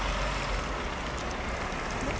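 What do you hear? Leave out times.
Steady outdoor street ambience: an even hiss with a low, uneven rumble of wind on the microphone, with no distinct events.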